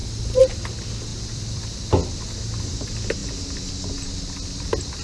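Light knocks and clicks of gear and feet in a small aluminium fishing boat, the clearest about two seconds in and again near five seconds, after a short squeak about half a second in. A faint low hum runs under them, with a steady drone of insects.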